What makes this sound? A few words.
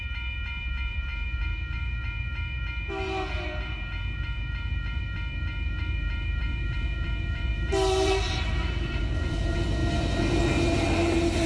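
level crossing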